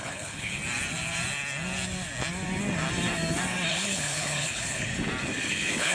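Vintage off-road motorcycle engine revving up and down as the bike accelerates out of dirt corners, its pitch rising and falling repeatedly, most sharply near the end.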